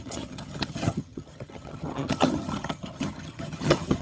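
Cardboard toy box with a clear plastic window being handled and turned over: irregular light taps, knocks and rustles of packaging.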